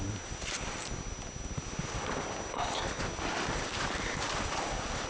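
A few faint, scattered knocks of a large Busse custom knife chopping into green wood, the sharpest about two and a half seconds in.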